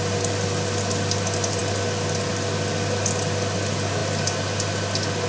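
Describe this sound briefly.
Hot oil sizzling and bubbling steadily around yeast-dough-wrapped sausages deep-frying in a frying pan, with small sharp crackles scattered throughout. A steady low hum runs beneath.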